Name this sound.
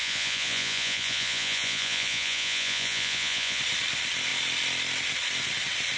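power tool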